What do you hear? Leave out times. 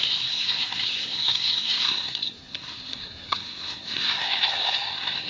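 Water poured from a plastic bucket onto soil and plants, splashing and trickling in two pours.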